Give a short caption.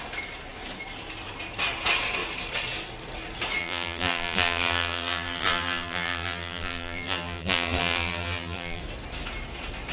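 Metal wheeled kinetic sound machine rolling and tipping over wet paving slabs on its cable, its frame clattering and scraping on the stone in an irregular rattle with sharp knocks now and then.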